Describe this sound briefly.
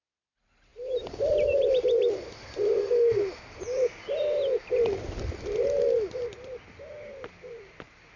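Pigeons cooing.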